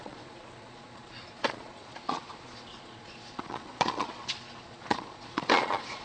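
Scattered light knocks at uneven spacing on a hard tennis court, more of them in the second half: a tennis ball being bounced on the court between points.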